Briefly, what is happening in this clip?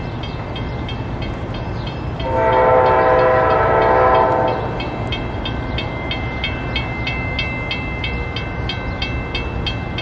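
Horn of an approaching CTrail Hartford Line train sounding a chord of several tones.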